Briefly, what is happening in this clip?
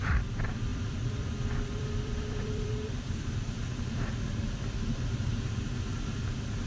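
Steady rush of air over a sailplane's canopy in flight.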